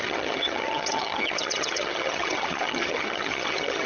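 A steady rush of flowing water, like a forest stream, with a few quick, high bird chirps about a second in.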